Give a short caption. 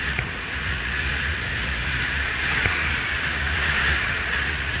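Wind rushing over the camera microphone on a moving bicycle, a steady low rumble mixed with tyre and road noise, with a few faint clicks.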